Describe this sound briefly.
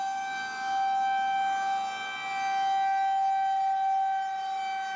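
Federal Signal 2001-130 rotating electromechanical outdoor warning siren sounding a steady Alert tone: one held pitch that stays level, swelling and fading in loudness as the horn turns.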